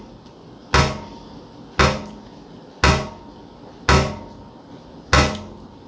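A fist pounding on a tabletop in a series of heavy thuds about once a second, each with a brief ringing decay, as a show of relish at the taste.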